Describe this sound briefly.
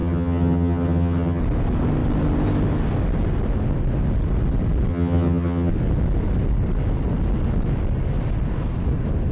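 Suzuki Gixxer 155's single-cylinder engine running at road speed under heavy wind and road noise on the microphone.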